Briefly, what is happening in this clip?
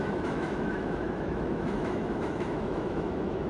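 Subway train passing through the station.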